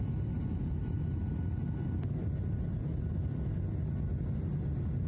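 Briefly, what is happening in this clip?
Inside the cabin of a Boeing 737-800 climbing after takeoff: the steady low rumble of its CFM56-7B jet engines and rushing air through the fuselage.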